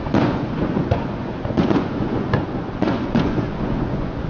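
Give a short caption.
Aerial firework shells bursting overhead in a string of sharp bangs, about nine at irregular intervals, each with a short echoing tail.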